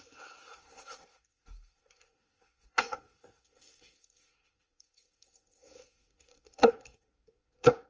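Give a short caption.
A large kitchen knife cutting onion on a wooden butcher-block board. First comes a stretch of crunchy slicing through the onion.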